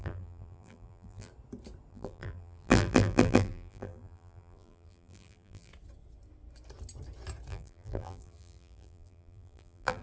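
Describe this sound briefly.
Wooden spatula stirring and scraping thick chocolate fudge mixture in a steel pan, with scattered knocks against the pan.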